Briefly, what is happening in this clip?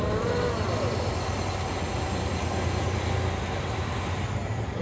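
Caterpillar C13 ACERT diesel engine of a 2009 NABI 40-foot transit bus running steadily, heard from the rear seats inside the bus.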